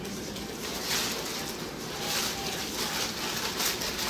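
Plastic packing wrap rustling and crinkling in the hands in irregular bursts, loudest about a second in, around two and a half seconds in and near the end.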